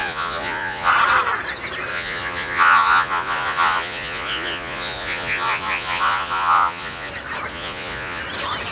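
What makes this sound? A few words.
goose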